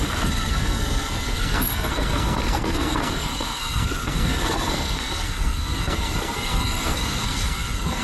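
Mountain bike riding a rough, rocky trail: a steady clattering rattle of tyres, chain and frame over rocks, with wind rumbling on the microphone.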